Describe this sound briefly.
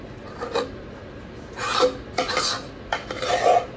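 A spoon or other utensil scraping and knocking against a dish in a run of short, irregular strokes, as food is stirred or spooned out.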